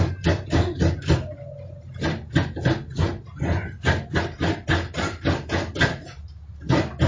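Coconut meat being grated by hand on a bench-mounted serrated grater (kudkuran): quick rhythmic scraping strokes, about four a second, pausing briefly twice.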